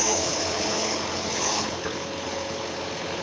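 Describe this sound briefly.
Excavator diesel engine idling steadily.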